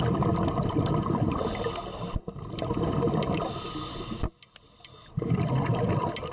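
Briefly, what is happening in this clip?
Scuba regulator breathing heard underwater.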